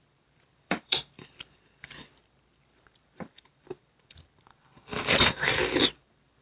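A person biting into and chewing watermelon face-first without hands: scattered short, sharp bites, then a louder stretch of about a second near the end.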